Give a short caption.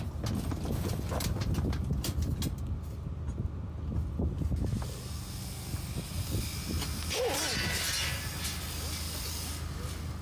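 Electric shearing handpiece running steadily while crutching merino ewe lambs.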